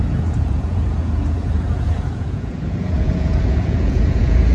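Steady low outdoor rumble of city background noise, swelling about three seconds in.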